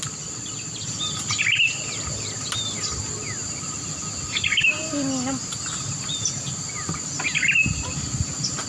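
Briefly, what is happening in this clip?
Birds calling in a rural garden.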